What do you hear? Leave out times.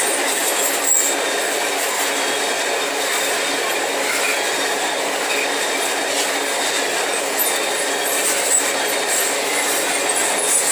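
Iron-ore hopper wagons of a freight train rolling past close by: steel wheels running on the rails with a steady rumble and rattle, and a faint high wheel squeal over it.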